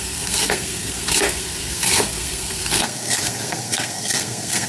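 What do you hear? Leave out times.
Kitchen knife chopping romaine lettuce on a plastic cutting board.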